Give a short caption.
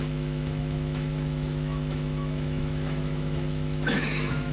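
Steady electrical mains hum in the sound system.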